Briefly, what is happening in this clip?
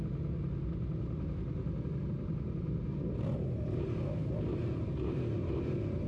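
Suzuki SV650's 645 cc V-twin engine heard from on board the race bike.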